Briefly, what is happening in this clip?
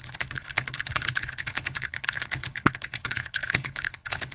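Fast typing on a 60% mechanical keyboard with Outemu Gold click-jacket clicky switches in an aluminium case and plate: a dense run of high-pitched, plasticky clicks and clacks, which the reviewer calls absolutely atrocious.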